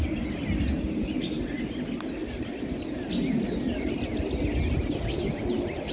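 Wind rumbling on the microphone, with several small birds chirping and twittering throughout. A single light click about two seconds in, the putter striking the golf ball.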